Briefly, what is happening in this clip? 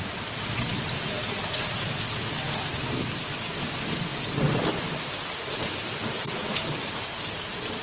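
Steady rain, a continuous hiss with scattered drop ticks.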